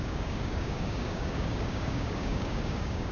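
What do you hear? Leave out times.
Zener-diode noise from the morph output of a Feedback Static Eurorack noise module: a steady, full-range hiss.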